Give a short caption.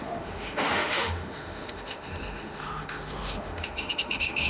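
Hand deburring tool scraping the freshly machined edges of a motorcycle top yoke: light clicks and short scratchy strokes.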